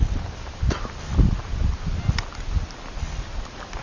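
Low, irregular rumbling and knocking on the camera microphone as the camera is moved, with two sharp clicks about one second and a little over two seconds in.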